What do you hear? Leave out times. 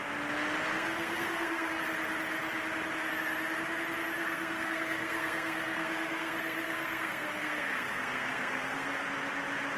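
Electric motors and propellers of a HEEWING T2 Cruza VTOL RC plane in forward flight, heard from the onboard camera as a steady drone over heavy wind rush.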